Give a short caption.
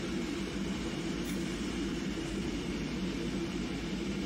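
Steady low rumbling room hum with no speech.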